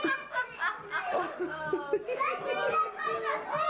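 A room full of people laughing and talking over one another, with children's voices among them.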